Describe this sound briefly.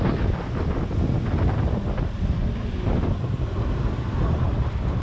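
Wind buffeting the microphone over a motor scooter's engine running steadily while it is ridden along a street.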